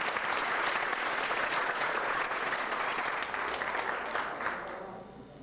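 Audience clapping, a dense patter that fades out near the end.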